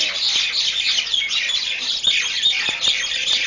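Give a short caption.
A flock of small birds chattering.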